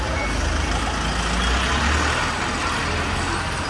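Outdoor street ambience: a steady low rumble with an even hiss of background noise, with no distinct events.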